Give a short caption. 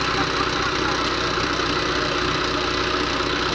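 Indo Farm 3055 DI tractor's diesel engine running steadily under load as it pulls a disc harrow through the soil.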